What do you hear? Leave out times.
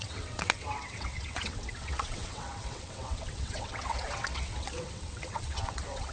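Hands sloshing and splashing in shallow, muddy, weed-choked water while feeling for fish, with scattered sharp splashes and rustles.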